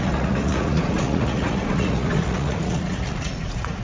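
Steady low rumble of store background noise picked up by a handheld phone, with a faint click near the end.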